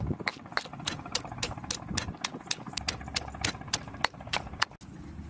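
Stone pestle pounding garlic and red chillies in a stone mortar: a quick run of sharp knocks, about four a second, which stops about four and a half seconds in.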